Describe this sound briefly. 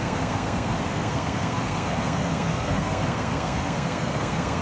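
Rushing mountain water, a steady loud rush.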